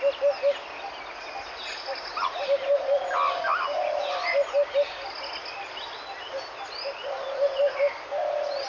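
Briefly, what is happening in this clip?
Birds calling.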